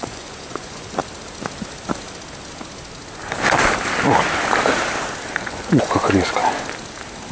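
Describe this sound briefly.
Rustling and handling noise in an ice-fishing tent as an ice rod is jigged.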